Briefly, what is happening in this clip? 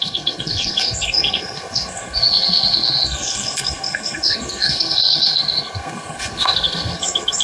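Songbirds chirping and trilling in repeated phrases, with several sharp knocks of a knife blade striking a wooden cutting board as pears are cut.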